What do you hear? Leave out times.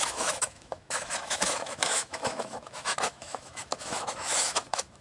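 Plastic packaging scraping, rubbing and clicking against a foam box insert as a boxed model locomotive is pushed and pulled at to work it free.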